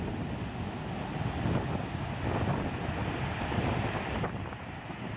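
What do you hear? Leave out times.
Ocean surf breaking, with strong wind buffeting the microphone.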